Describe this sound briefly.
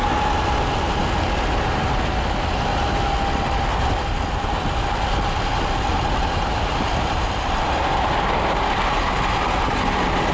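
Whine of a Kawasaki KLX's electric conversion motor at road speed under heavy wind rush on the microphone. The whine holds steady.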